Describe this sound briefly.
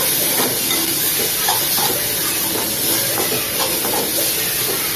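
Chopped onion and grated carrot sautéing in oil in a metal kadai, sizzling steadily while a metal spoon stirs and scrapes them, with frequent light clicks of the spoon against the pan.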